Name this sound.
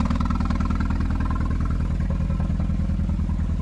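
car engine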